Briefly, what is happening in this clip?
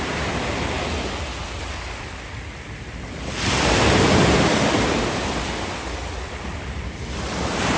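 Sea surf: waves washing in and drawing back.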